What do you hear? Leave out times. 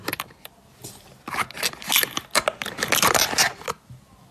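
Resin diamond-painting drills poured from a small plastic bag into a glass jar, and glass jars with aluminium screw caps handled and set into clear plastic storage drawers: repeated bursts of small hard clattering, rattling and plastic rustling, with the loudest clatter late on.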